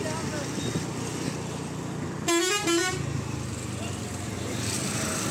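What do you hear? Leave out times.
Road traffic heard from a moving vehicle, with steady engine and road noise and vehicle horns honking.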